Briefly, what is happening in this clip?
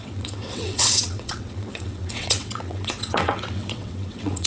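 Close-up chewing and biting of chicken eaten by hand.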